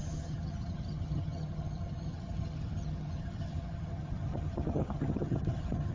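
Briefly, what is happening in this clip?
EMD GR12W diesel-electric locomotive's engine running steadily at low throttle as it creeps forward, a deep even rumble.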